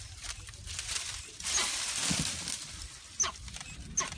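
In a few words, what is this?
animal call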